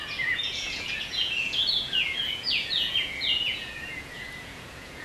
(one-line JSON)
{"title": "Canada Das Chicharas, Portugal - Canada das Chicharas", "date": "2022-08-05 15:10:00", "latitude": "39.03", "longitude": "-28.00", "altitude": "96", "timezone": "Atlantic/Azores"}